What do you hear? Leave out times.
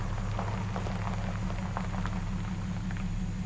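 Pickup truck engine running at low speed while the truck creeps into its spot, tyres crackling faintly on gravel.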